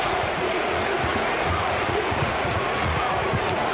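Steady arena crowd noise with a basketball thudding on the hardwood court a few times as it is dribbled.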